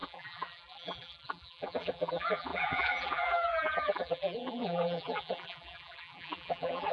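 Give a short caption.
Parrot-beak Aseel roosters and hens clucking.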